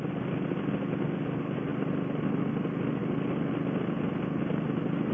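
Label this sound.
motorcycle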